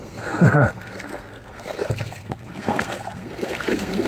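Shallow creek water sloshing and splashing as people wade through it. A short vocal exclamation comes about a second in and is the loudest sound.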